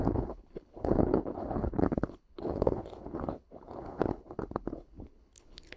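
Cotton swab rubbing and scratching on a Zoom H6's XY microphone capsule, heard very close as a mock ear cleaning. It comes as a series of scratchy strokes, each under a second, with short gaps, fainter near the end.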